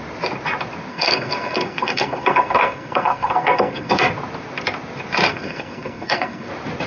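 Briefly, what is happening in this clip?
Scattered faint metallic clicks and clinks from steel external jaws being slotted one by one into a Pratt Burnerd three-jaw lathe chuck.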